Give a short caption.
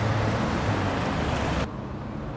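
Street traffic: a motor vehicle's engine and tyre noise rising steadily.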